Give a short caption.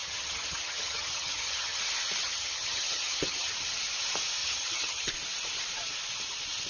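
Sliced onions sizzling steadily in hot oil in a metal wok as they are stirred with a spatula.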